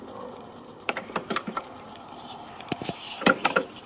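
Nakamichi BX-2 cassette deck's tape transport clicking in short clusters as it goes into play after the Play button is pressed, over a faint steady running noise. The deck is faulty: one capstan turns and the other does not.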